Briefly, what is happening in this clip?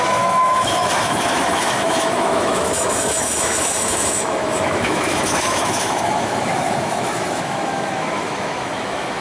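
Siemens Duewag articulated electric tram passing close on street track, its wheels running on the rails.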